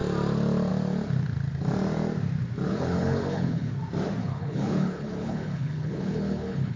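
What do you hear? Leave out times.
Small dirt bike engines running and being revved inside a large hall.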